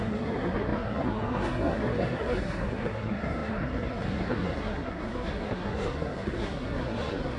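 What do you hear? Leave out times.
Freight train rolling past, the steady noise of its steel wheels on the rails.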